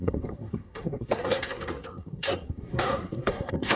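Scattered sharp bangs, then a vehicle-mounted heavy machine gun opens fire near the end in a loud, fast, even burst.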